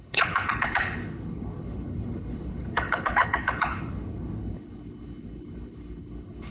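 Ringneck parakeet making quick kissing sounds, two short bursts of about six or seven rapid smacks each, about half a second in and again about three seconds in.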